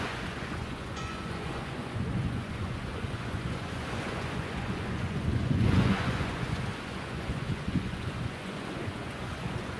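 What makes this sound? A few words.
sea waves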